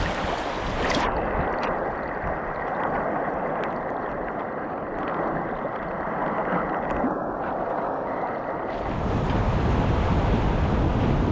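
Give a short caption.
Steady rush of flowing river water.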